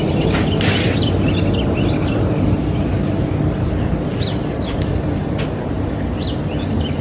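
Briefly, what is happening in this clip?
Small birds chirping now and then over a steady low outdoor rumble.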